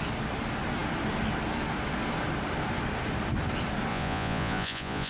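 Steady low rumble of the ferry MV Cotentin passing close by, mixed with wind on the microphone. Two sharp crackles near the end.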